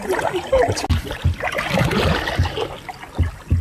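Water trickling and lapping against a plastic kayak's hull, with a few soft low bumps scattered through.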